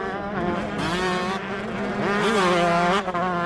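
Motocross dirt bike engine revving as the rider races over the track. Its pitch rises and falls several times, and it is loudest about two and a half seconds in.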